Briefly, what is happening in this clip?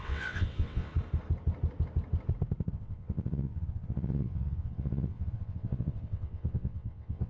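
Royal Enfield Bullet single-cylinder engine breathing through an aftermarket Swagman silencer packed with a perforated tube and ceramic wool.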